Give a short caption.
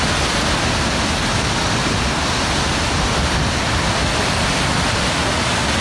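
Huka Falls on the Waikato River: a large volume of water pouring over the falls and churning in the pool below, heard as a loud, steady rush.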